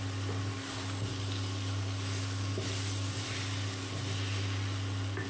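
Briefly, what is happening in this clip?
Wooden spatula stirring a dry mix of chopped nuts, seeds, raisins and dates in a hot non-stick pan on an induction cooktop, a rustling scrape with each stroke and a few light clicks. A steady low hum runs underneath.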